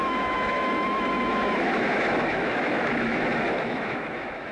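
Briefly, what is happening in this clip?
Steam locomotive running with a loud rushing noise.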